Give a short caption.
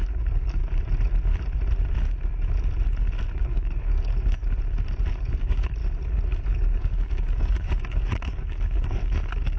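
AC Mayan off-road mobility scooter driving steadily over a gravel track, picked up by a camera mounted on the scooter: a continuous low rumble with a dense patter of small rattles and clicks from the tyres and frame on the rough surface.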